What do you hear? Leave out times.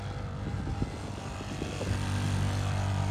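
ATV engine running hard as its wheels spin through snow.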